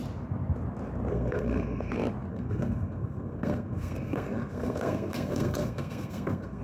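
Perforated tear-open flap of a cardboard coffee-capsule box being pushed through with a pen tip and then pulled open by hand: a string of sharp cardboard snaps and tearing, the loudest about four and a half seconds in.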